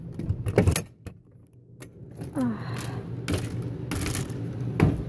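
Scattered clicks and rattles around an open vehicle door, over a low steady hum.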